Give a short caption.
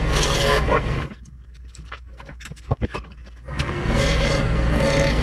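Wood lathe spinning a black walnut and epoxy duck-call blank while a roughing gouge cuts it round: a steady scraping cut over the motor's hum.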